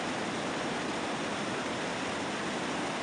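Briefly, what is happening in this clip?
Water pouring over a stone river weir: a loud, steady rush of falling water.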